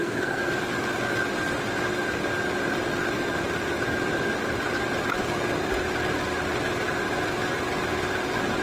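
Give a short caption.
Robot vacuum running: a steady whirring hum from its motor and brushes, with a few sharp clicks.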